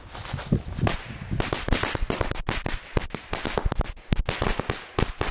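Firecracker belt (a strip of many small firecrackers) going off: a second of fuse hiss, then a fast, irregular string of sharp bangs for about five seconds that stops suddenly near the end.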